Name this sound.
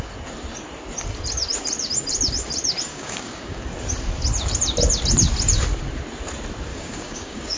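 bird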